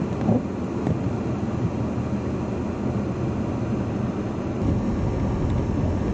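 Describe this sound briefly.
Steady road noise inside a car driving on snow-covered streets: a constant rumble of the engine and tyres on slush, with a low hum underneath.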